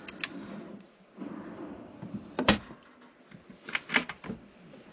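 Motorhome kitchen drawers and a cupboard door being worked by hand: small clicks, one sharp click about halfway through, then a quick cluster of clicks and knocks near the end as the cupboard door's catch is released.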